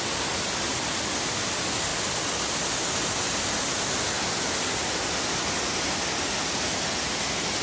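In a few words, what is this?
stream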